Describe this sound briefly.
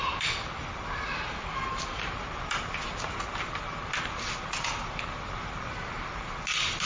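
Long-handled ratchet wrench clicking in short, irregular runs of sharp metallic clicks as connecting-rod cap bolts are tightened, over a steady low hum.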